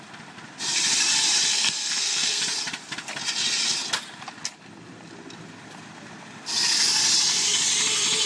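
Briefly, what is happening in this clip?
Belt-driven antique wood-shaving machine working in cycles.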